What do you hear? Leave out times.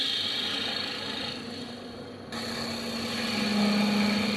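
Bowl gouge cutting into wood spinning on a lathe: a steady scraping hiss of shavings over the lathe motor's hum, in a few stretches that change abruptly.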